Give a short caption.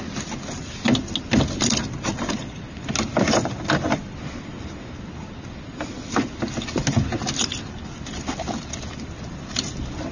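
Plastic wiring-harness connectors and loose wires being handled.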